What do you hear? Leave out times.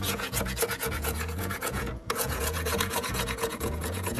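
Old foam surround residue being scraped off a loudspeaker's frame by hand: fast, rhythmic back-and-forth rasping strokes.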